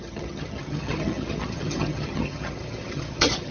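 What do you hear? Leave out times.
Metal ladle stirring thick simmering blood stew in an aluminium wok, with wet scraping and slopping, over a steady low hum.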